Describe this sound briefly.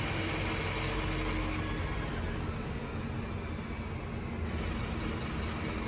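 Scania N310UA articulated city bus with a Volgren body and ZF Ecomat automatic gearbox under way, heard from inside the passenger cabin: a steady low engine drone mixed with road and body noise.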